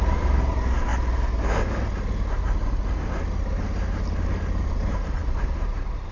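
Honda Africa Twin motorcycle ridden along a dirt trail, its engine a muffled low rumble with scattered light clicks.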